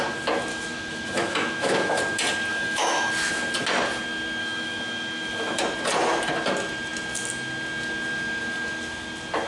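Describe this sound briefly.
Welder laying a series of short tack welds along the edge of a steel car door skin.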